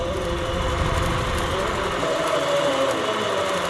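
Film projector running: a steady mechanical whirr and clatter, with a wavering tone over it.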